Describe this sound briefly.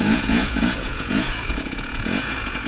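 KTM 250 enduro dirt bike engine running quietly.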